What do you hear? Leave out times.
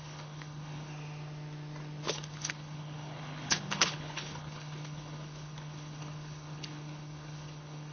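Small hand tools and a soldering iron clicking and tapping on the metal tags of a vintage amplifier's transformer voltage selector.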